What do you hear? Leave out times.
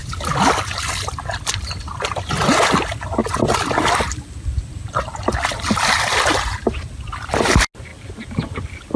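Bare feet wading through shallow muddy water.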